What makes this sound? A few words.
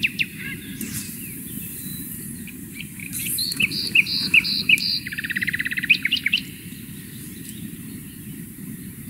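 bird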